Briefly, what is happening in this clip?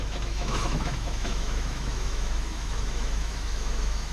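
Garage machinery running.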